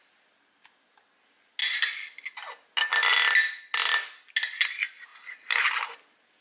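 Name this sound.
spoon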